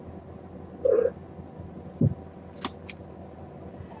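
A young kitten's short, faint mew about a second in, then a soft bump and two light clicks near the end.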